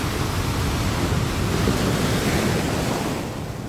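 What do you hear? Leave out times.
Ocean surf.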